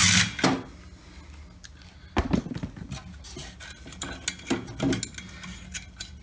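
Porter-Cable cordless impact wrench hammering for about a second as it breaks loose the bolt holding a snowmobile's primary clutch to the crankshaft. After that, only a few light clicks and knocks.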